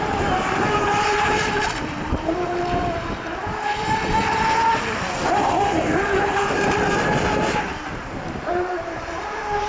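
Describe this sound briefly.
Electric RC F1 outboard boat's brushless motor (XTeam 3674, 2200KV) whining as the boat circles, its pitch rising and falling again and again with the throttle, over the hiss of water spray. It is being warmed up on easy laps.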